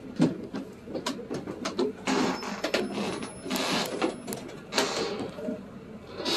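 Footsteps climbing carpeted stairs and moving across a room, with scattered clicks and knocks and a few brief rustles.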